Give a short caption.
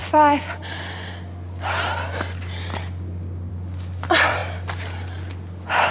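A woman breathing hard from exertion during burpees.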